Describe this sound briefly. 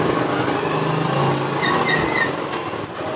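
Small motorcycle engines running as the bikes ride up and stop in front of the stall.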